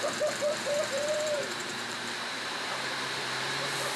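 Homemade jet engine running with flame coming out of its clear combustion chamber: a steady rushing noise with a thin high whine. A run of short hooting tones sounds over it in the first second and a half.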